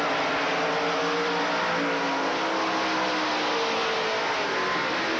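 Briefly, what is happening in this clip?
Dirt late model race cars' V8 engines running at speed as a pack, several engine notes rising and falling over one another.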